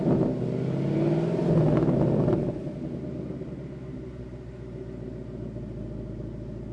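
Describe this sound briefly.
Ford Mustang GT's 5.0-litre V8 exhaust in Track mode.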